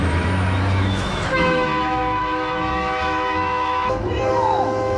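Diesel semi-truck engines running loud at launch, then a multi-tone, train-style air horn sounds one steady chord for about two and a half seconds and cuts off abruptly.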